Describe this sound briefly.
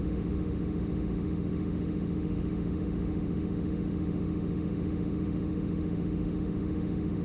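A vehicle engine running at a constant speed, a steady drone that does not change.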